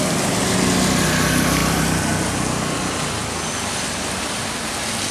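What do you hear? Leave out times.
Bus engine running as the bus moves slowly over a potholed road.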